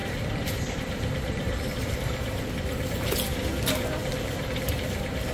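Shop background noise: a steady low rumble with a faint steady hum over it and a few faint clicks.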